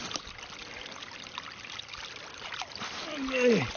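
Water trickling and splashing as a drowned beaver is hauled out of a pond, with many small splashes and drips. Near the end a man's voice gives a short sound that falls in pitch.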